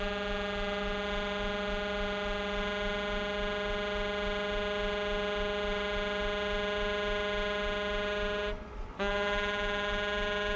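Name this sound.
saxophone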